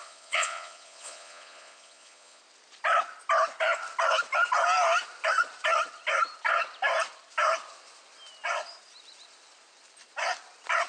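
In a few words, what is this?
dog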